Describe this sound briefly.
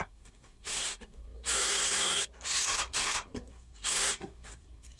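Cordless drill driving screws into pine, in bursts of motor whine: a few longer runs.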